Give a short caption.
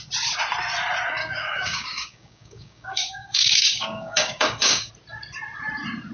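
Hands handling a cardboard phone box.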